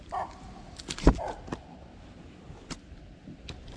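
Handling noises in a fishing kayak while a small fish is unhooked: scattered light clicks and knocks, with one loud dull thump about a second in.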